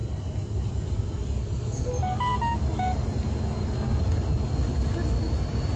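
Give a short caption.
Steady low rumble of a moving vehicle and wind noise on the microphone.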